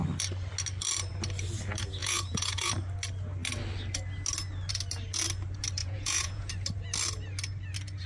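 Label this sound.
horse bit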